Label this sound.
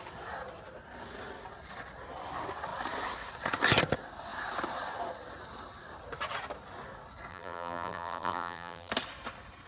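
skateboard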